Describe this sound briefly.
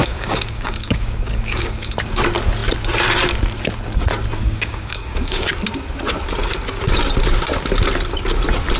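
Mountain bike rattling and clattering over a rocky trail, with sharp knocks as the tires strike rocks.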